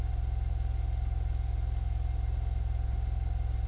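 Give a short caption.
Moto Guzzi V7 Special's 853 cc air-cooled V-twin running steadily.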